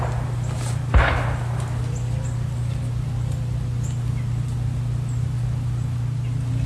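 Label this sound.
gunshot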